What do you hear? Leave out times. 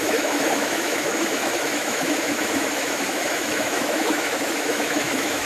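Small shallow stream trickling over rocks, a steady rush of water.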